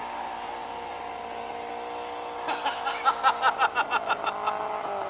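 Rally car engine running at steady revs, then a rapid stuttering pulse of about six beats a second for some two seconds from about two and a half seconds in.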